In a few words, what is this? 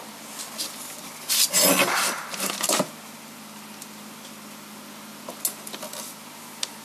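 skimmer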